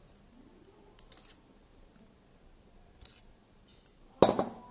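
A few faint clicks, then about four and a half seconds in a loud clink of a steel spoon against the dough bowl, leaving a short metallic ring.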